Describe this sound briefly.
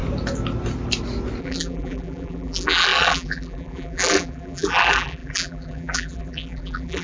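Someone eating pani puri: crisp hollow puri shells bitten and chewed, with many small crunching clicks and a handful of louder bites spread through.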